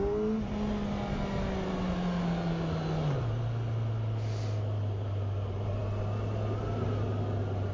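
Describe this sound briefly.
Kawasaki Z1000SX (Ninja 1000) inline-four engine, heard from the rider's seat.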